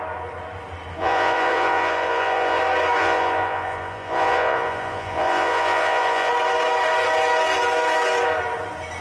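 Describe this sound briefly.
Norfolk Southern freight train led by a GE D9-44CW locomotive blowing its multi-chime air horn for a grade crossing.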